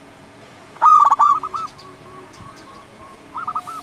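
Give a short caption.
Zebra dove (perkutut) cooing over and over.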